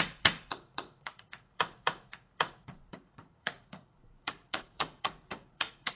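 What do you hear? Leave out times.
LEGO bricks clicking and snapping together.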